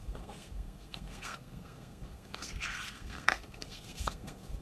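Glossy photo-book pages being handled and turned: soft paper rustling, a longer swish about halfway through, then a couple of sharp paper clicks.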